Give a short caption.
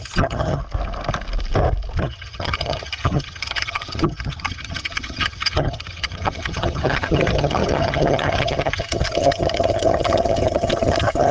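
Water sloshing and gurgling around a camera held underwater, a muffled, uneven rumble that swells and fades.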